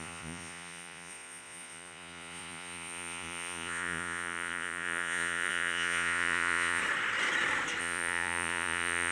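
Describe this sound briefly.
Heavy trucks and other traffic driving past on a highway.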